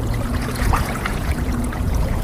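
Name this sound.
water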